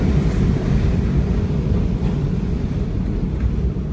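Deep, steady rumble that eases slightly toward the end, with a few faint clicks over it: the lingering rumble after a large explosion.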